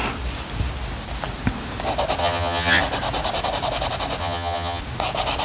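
Caran d'Ache Supra watercolor pencil scratching on sketchbook paper as a surface is shaded in quick, even back-and-forth strokes. The strokes start about one and a half seconds in and break off briefly about four and a half seconds in.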